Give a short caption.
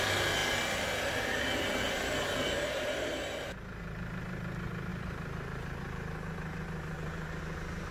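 Electric rotary polisher with a wool pad running against car paint.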